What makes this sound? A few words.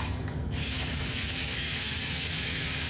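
RC car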